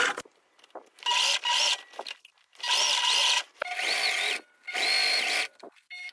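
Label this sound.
sewing machine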